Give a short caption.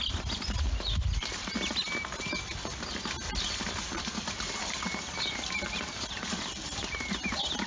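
Pekin ducklings peeping softly while pecking feed from a metal bowl, with scattered light taps.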